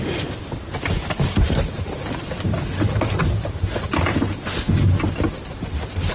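A working cocker spaniel puppy scrabbling and shuffling about on an upholstered seat: faint rustles, soft paw pats and scattered light clicks, with one louder knock about halfway through.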